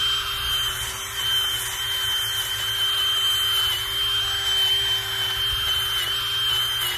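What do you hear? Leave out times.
Stihl MS880 two-stroke chainsaw running at high revs in a steady even whine.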